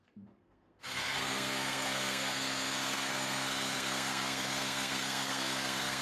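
Electric drill boring a hole through a wall: it stops briefly right at the start, starts again about half a second in, and then runs steadily under load.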